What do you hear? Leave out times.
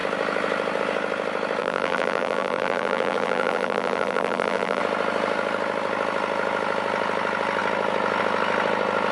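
DT-75 crawler tractor's diesel engine running steadily under load as its blade pushes through deep snow.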